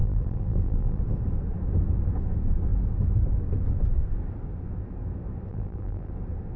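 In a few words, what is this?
car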